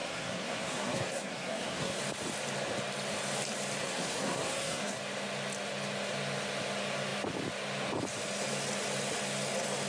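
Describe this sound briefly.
Crisp lettuce leaves being torn and snapped apart by gloved hands.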